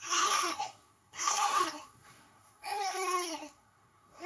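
A baby fussing: four short cries about a second and a half apart, each rising then falling in pitch.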